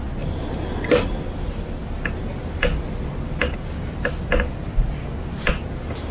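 A string of about nine short, sharp clicks and taps at uneven spacing, roughly one every half second to second, the loudest a little after a second in, over low background hiss.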